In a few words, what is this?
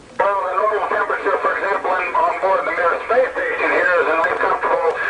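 radio voice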